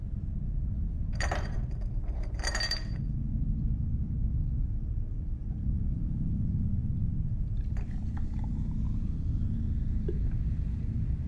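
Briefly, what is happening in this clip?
Glassware clinking.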